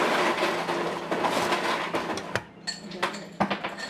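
Kitchen knife cutting and separating a baked flatbread pizza on a parchment-lined metal baking tray: a crackly scraping rustle of crisp crust and baking paper, then several sharp clinks and knocks of the knife and tray in the last second or so.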